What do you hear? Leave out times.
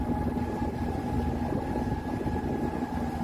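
Open tour boat's engine running steadily under way.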